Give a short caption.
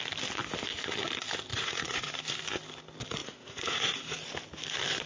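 Plastic bubble wrap being handled and pulled open around a cardboard box.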